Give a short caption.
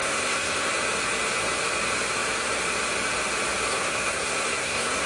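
Hair dryer switched on and running steadily on one even setting, blowing hot air onto a lithium battery's BMS temperature sensor to trip its high-temperature cutoff.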